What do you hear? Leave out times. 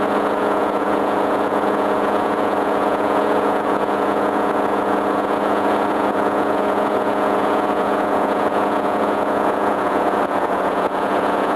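Tandem paramotor trike's engine and propeller running steadily in flight, a constant, even drone close to the microphone.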